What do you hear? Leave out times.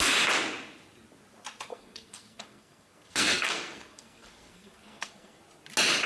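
Five .22 rimfire smallbore target rifle shots fired at irregular intervals from several rifles along the firing line, each a sharp crack with a short echo in the indoor hall.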